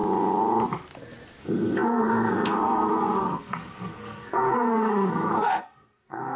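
Miniature dachshund growling in long, deep, rumbling growls, several in a row with short breaks between, while guarding her pig's ear. One growl ends in a sharp rise in pitch, and another growl follows straight after a brief pause.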